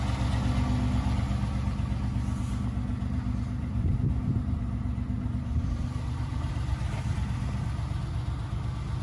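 Ford 5.0 L V8 idling steadily, a low even rumble, with a couple of short knocks about four seconds in.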